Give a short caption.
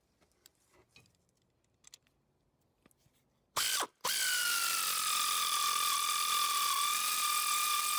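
Pneumatic air ratchet whining at a high, steady pitch as it runs the installer bolt that presses the crank pulley onto the crankshaft.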